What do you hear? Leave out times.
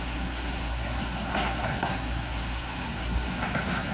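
SANY SY215C hydraulic excavator's diesel engine running steadily as it digs in wet mud.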